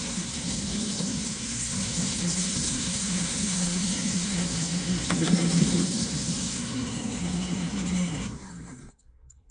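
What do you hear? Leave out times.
Kitchen faucet running a steady stream into the sink drain and over the garbage disposal tablet's foam, with a steady low hum underneath.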